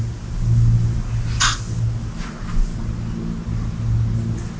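Room tone: a steady low hum, with a single sharp click about one and a half seconds in.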